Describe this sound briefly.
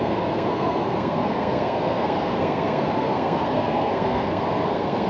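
Steady, unbroken rush of falling water from Shoshone Falls, the Snake River's large waterfall, heard from the overlook above the canyon.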